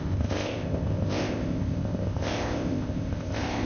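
Tuned motorcycle engine with an aftermarket exhaust being revved in short throttle blips, about five, over a steady low running note.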